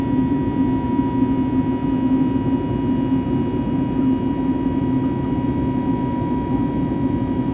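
CFM LEAP-1A turbofan engines of an Airbus A320neo running steadily, heard inside the cabin next to the engine: a constant deep rumble with a steady high whine over it.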